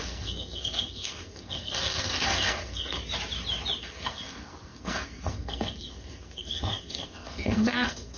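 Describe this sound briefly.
Spatula stirring pancake batter in a plastic bowl: faint scraping and squishing with occasional knocks against the bowl. Short, high chirp-like squeaks come and go in small clusters.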